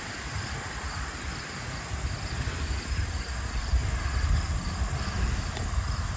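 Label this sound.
insects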